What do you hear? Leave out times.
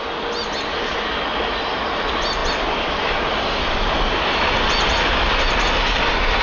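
German steam locomotive whistle blowing.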